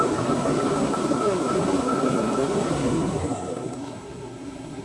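Romi C420 CNC lathe spindle running steadily at 2,000 rpm, then spinning down from about three seconds in, its pitch falling as it slows, until only a faint hum is left.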